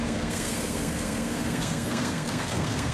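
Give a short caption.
ZiU-683B articulated trolleybus running, with a steady electrical hum of two low tones over the rolling noise.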